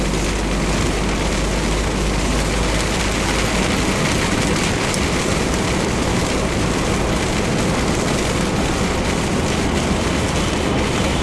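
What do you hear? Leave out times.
Steady, loud noise inside the cab of an MAN TGX semi-trailer truck driving in heavy rain: tyres on the wet road, rain on the windscreen and the diesel engine's deep rumble, with the windscreen wipers sweeping.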